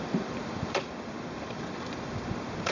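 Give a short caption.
Shovel digging into stony soil.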